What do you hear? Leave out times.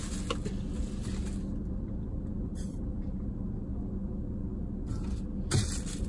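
Steady low hum inside a parked car.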